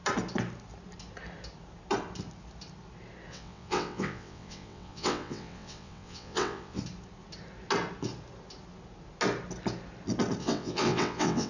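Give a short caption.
Plastic squeeze bottle of acrylic paint being squeezed out over a canvas.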